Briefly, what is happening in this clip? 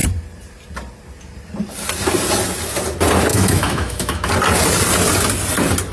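Rummaging in a refrigerator's pull-out freezer drawer: plastic food containers and frozen bags shifted about in the wire basket, with rustling, scattered clicks and knocks.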